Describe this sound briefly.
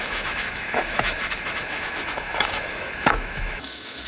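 A silver perch and filleting knife handled on a plastic cutting board.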